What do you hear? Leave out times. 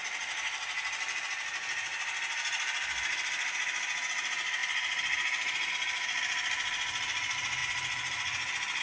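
Model railway train running: a steady whirr from the electric motor of a model Dutch class 600 diesel shunter, with the running noise of a long train of about forty freight wagons on the track. The shunter is hauling the train as a pulling test.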